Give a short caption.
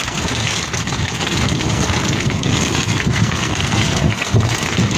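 Seawater splashing and dripping around a bamboo fish trap hauled up at a boat's side, a steady crackling patter with a few low thumps.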